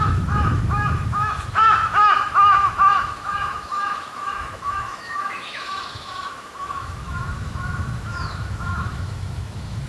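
A crow cawing in a quick run of harsh calls, about three a second, loudest about a second in, then trailing off into fainter calls.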